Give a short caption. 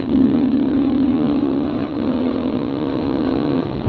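Dirt bike engine running hard at speed, its note repeatedly dropping away and coming back as the throttle is rolled off and on. Wind noise and knocks and rattles of the bike over the rough trail run through it.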